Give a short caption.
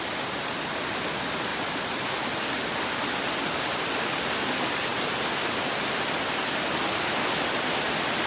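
Waterfall and mountain stream rushing over boulders, a steady rush of water.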